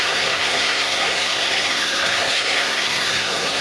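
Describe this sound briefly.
Whole spices (dried red chillies, bay leaf, cumin seeds) crackling and popping as they temper in hot oil in an iron karahi, the crackle thinning out and growing quieter.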